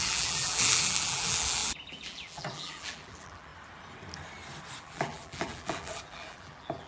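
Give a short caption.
Beef steak sizzling on a grill grate over hot charcoal.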